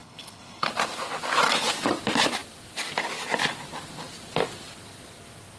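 A cardboard box of stick firecrackers being opened and handled by hand: a cluster of rustles and sharp taps, with a last single click about four seconds in.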